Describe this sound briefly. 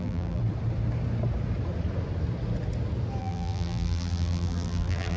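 Steady low rumble of wind on the microphone and tyres on wet pavement while riding a bicycle along rain-soaked streets.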